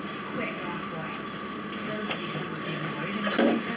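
A person climbing onto an exercise bike, with faint shuffling over a steady room hum and one sharp knock from the machine about three and a half seconds in.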